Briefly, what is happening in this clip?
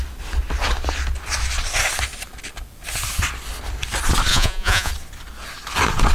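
Pages of a paperback vocabulary book being leafed through and turned: a series of papery swishes and rustles.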